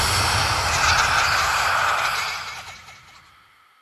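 A deep rumbling drone with a hissing layer over it, holding steady and then fading out over the last second and a half.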